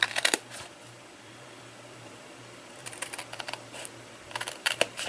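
Long red-handled scissors snipping through scored white paper, in three short runs of quick snips: right at the start, about three seconds in, and near the end.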